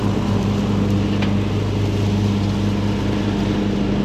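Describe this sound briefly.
Craftsman LT2000 riding mower's engine running at a steady speed without surging, with its deck blades engaged while mulching leaves.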